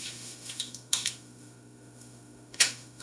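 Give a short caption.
Wooden spoon scraping and knocking against a slow cooker's crock as a piece of chicken is turned over in thin sauce.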